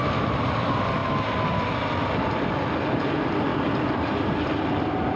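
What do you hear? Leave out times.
Arcimoto FUV electric three-wheeler driving on a wet road: steady wind and wet road noise in the open cabin. Under it, the electric drive's faint whine falls in pitch as the vehicle slows.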